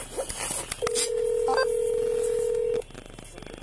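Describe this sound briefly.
Telephone ringback tone.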